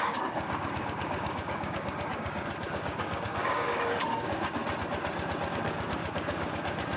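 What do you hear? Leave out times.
Engine-driven winch of a tripod piling rig running steadily with a fast, even chugging, working the boring tool to dig a pile hole.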